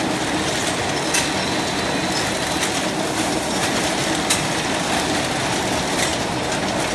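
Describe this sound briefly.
Fischbein Dumpy MP100 bag-stitching machine and its carousel chain conveyor running steadily, with scattered clicks through the steady machine noise.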